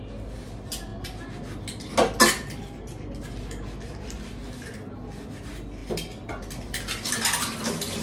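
Cutlery clinking and scraping against a dish of pasta, with two sharp louder clinks about two seconds in and a run of light quick clicks near the end.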